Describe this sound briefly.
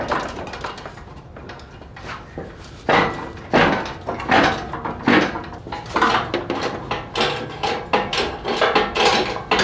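Irregular metallic clanks and knocks of tools and car parts being worked during an engine pull.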